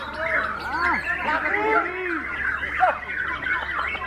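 Several Bornean shamas (murai batu borneo) singing at once in their contest cages: a dense, unbroken tangle of rich whistled phrases, with notes arching up and down over one another.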